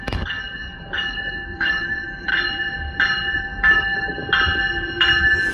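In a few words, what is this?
train bell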